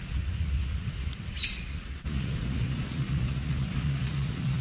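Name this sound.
birds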